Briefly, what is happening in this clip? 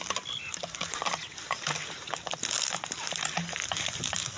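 A dog mouthing and biting a plastic water bottle on a bed of dry twigs: irregular crinkles, clicks and snaps.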